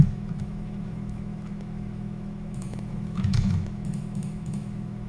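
Computer keyboard and mouse clicks over a steady low hum: one sharp click about a quarter second in, then a short cluster of key presses around three to four seconds in, among them Ctrl+S to save the file.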